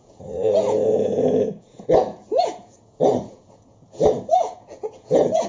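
A man imitating a dog: one drawn-out growling call, then a string of short yips and barks.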